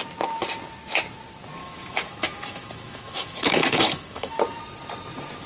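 Small makeup items handled close to the microphone: scattered light clicks and taps, with a louder burst of knocking and rustling about three seconds in.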